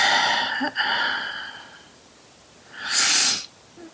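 A woman's long, audible sigh lasting about two seconds, followed about a second later by a shorter breath.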